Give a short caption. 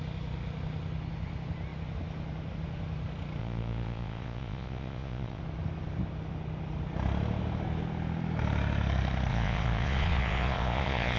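Diesel tractor engines running and idling, a steady low drone that shifts abruptly a few times as the sound changes between takes.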